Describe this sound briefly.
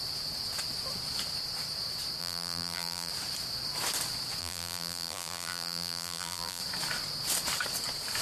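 Steady, high-pitched drone of forest insects.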